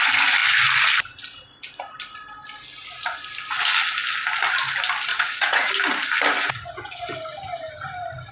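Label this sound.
frying food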